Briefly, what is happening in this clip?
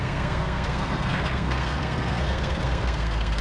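Heavy engines of a vintage Lorain cable shovel and a Euclid rock truck running steadily as the shovel digs and swings a load over to the truck, with a few short clanks.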